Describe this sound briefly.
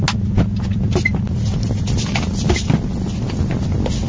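Cooking oil heating in a steel pot with scattered small clicks over a low steady hum.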